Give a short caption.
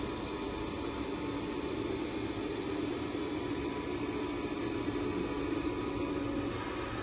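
Steady electric machinery hum of a powered-up Polar 115 ED paper guillotine running idle.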